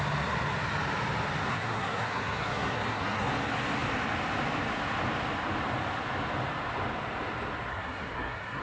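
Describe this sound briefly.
JR Tokaido Line electric train crossing a steel truss railway bridge: a steady, loud running noise that slowly fades as the train moves away.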